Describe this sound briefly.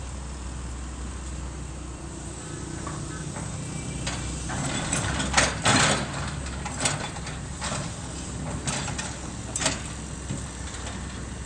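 Wheeled hydraulic excavator's diesel engine running steadily.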